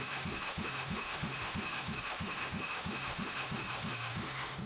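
Hyundai G4FC 1.6-litre four-cylinder engine being cranked by its starter motor for a compression test on cylinder 1, without firing. It has an even chugging beat of about four to five compression strokes a second and stops shortly before the end. The gauge reaches 12.5 kg/cm² on this cylinder.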